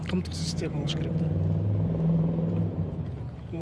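A motor vehicle's engine running close by: a steady low hum that grows louder until about two seconds in, then fades out about a second later, as it passes.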